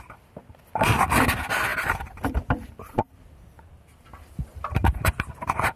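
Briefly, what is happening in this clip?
A person scrambling up onto a metal artillery gun: scuffing and rustling of clothes and shoes in two bouts.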